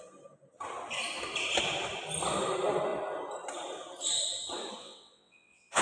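Sounds of a doubles badminton rally in a sports hall: racket strikes on the shuttlecock and the players' shoes on the court. A loud burst of noise comes near the end.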